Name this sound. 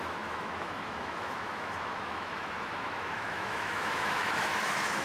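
police vans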